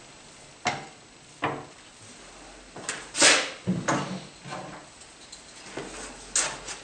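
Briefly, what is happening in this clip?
Small steel parts clinking and knocking irregularly as a gear is handled and fitted onto a shaper's mounting arbor.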